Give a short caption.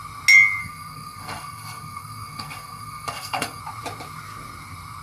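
Kitchen handling of a ceramic coffee mug and utensils.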